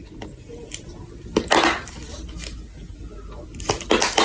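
Hard plastic fidget toy clicked and snapped in the hands: a quick cluster of sharp clicks about one and a half seconds in, and another near the end.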